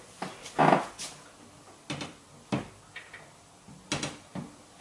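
Secondary glazing sash being handled into its frame: a handful of separate knocks and clunks as the panel meets the track, the loudest about a second in.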